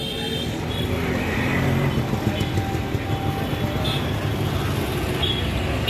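Busy street traffic: vehicle engines running with horns honking, including short horn blasts about six seconds in.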